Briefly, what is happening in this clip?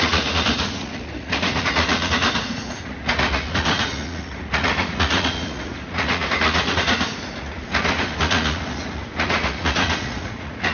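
Double-stack intermodal well cars rolling past, their steel wheels clattering over the rails in a continuous run of sharp clicks and bangs above a steady low rumble.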